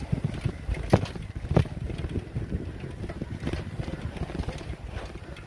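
Bicycle riding over a rough dirt path: a low rumble of tyres and frame with wind buffeting the microphone, and a few sharp knocks as it goes over bumps, the loudest about one and one and a half seconds in.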